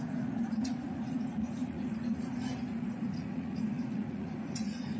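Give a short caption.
Kitchen background.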